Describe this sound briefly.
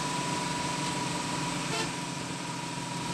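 Bus heard from inside the cabin while driving at speed: a steady engine drone and road noise with a continuous high whine.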